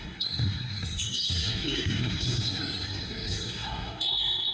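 Basketball being dribbled on the court, the ball bouncing in repeated knocks, with sneakers squeaking on the floor and a louder, longer high squeal near the end.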